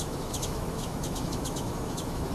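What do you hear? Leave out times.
Hummingbirds around a nectar feeder: a steady patter of tiny high ticks and chips.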